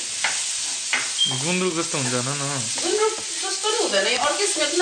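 Kinema (fermented soybeans) sizzling as it is fried and stirred in a pan, with a voice singing over it in held, wavering notes.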